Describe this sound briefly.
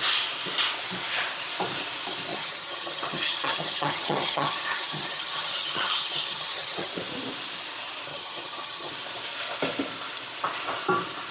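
Diced chicken sizzling in a hot skillet.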